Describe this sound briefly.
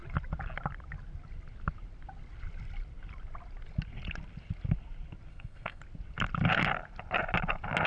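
Lake water sloshing and splashing around a camera held at the surface beside a wading horse.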